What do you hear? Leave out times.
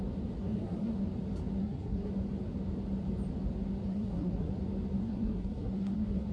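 Airbus A320neo engines running at idle, heard inside the passenger cabin as a steady low hum.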